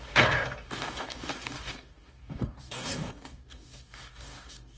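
A knock, then a second or so of rustling and crinkling, then a few fainter clicks and rustles: packaging around plastic hard cases being opened and handled.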